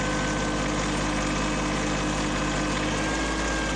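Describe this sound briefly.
Tractor engine running steadily while pulling a row cultivator through the soil.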